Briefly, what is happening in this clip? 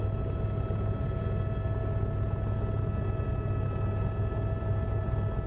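Helicopter in flight heard from on board: a steady deep rotor drone with several constant high whining tones layered over it.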